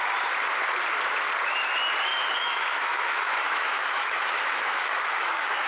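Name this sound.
audience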